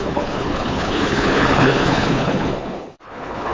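Road traffic on a city street: a motor vehicle passes, its engine hum and tyre noise swelling about one and a half seconds in. The sound cuts out abruptly for a moment near the end.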